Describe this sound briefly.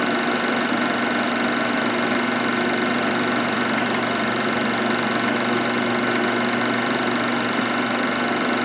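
Movie projector running steadily: an even mechanical whirr and hum from its motor and film mechanism that does not change.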